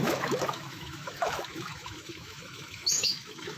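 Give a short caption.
Pond water churning and splashing as redtail catfish take food at the surface.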